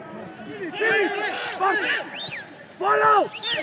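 Men's voices calling out on a football pitch: a few short shouts, the clearest about a second in and again about three seconds in.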